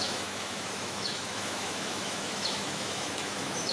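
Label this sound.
ambience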